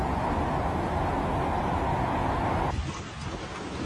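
Steady rushing noise of heavy rain and wind. About three seconds in it cuts to a quieter street recording of rain with cars driving along the wet road.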